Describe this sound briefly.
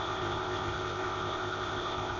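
1969 Honda SL90's small single-cylinder four-stroke engine running under way.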